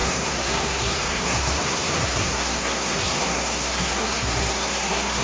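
Rocky forest stream rushing over boulders and small cascades: a steady, even rush of water.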